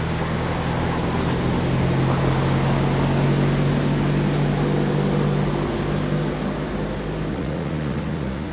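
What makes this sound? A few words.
engine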